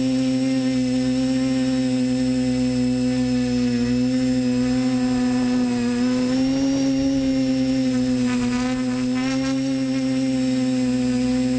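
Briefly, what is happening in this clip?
Multirotor drone's electric motors and propellers whining continuously, heard from a camera on board the drone. The pitch wavers up and down a little as the throttle changes, with a low rumble of prop wash underneath.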